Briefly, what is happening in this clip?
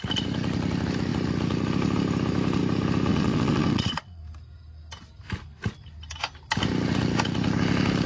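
Mitsubishi TL261 26 cc two-stroke brush-cutter engine pull-started, catching at once on a half pull of the cord.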